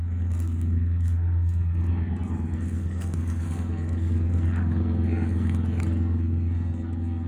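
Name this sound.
motor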